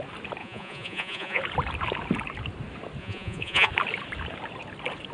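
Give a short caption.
Kayak paddle strokes in calm water.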